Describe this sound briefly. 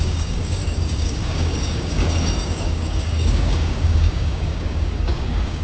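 CSX freight train's autorack cars rolling past, steel wheels on the rails, with a steady low rumble.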